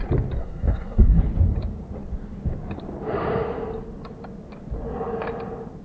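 Dogs playing with a plush toy on carpet: faint soft thumps and clicks in the first couple of seconds, then two breathy sounds from a dog, about three and five seconds in.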